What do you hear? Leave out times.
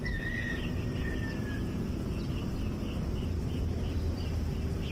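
Birds calling.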